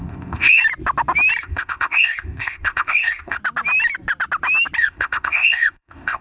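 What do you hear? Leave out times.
Grey francolin (teetar) calling.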